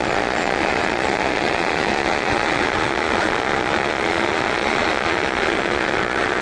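Steady rushing of the Elliðaá river's fast-flowing water, an even noise with no breaks.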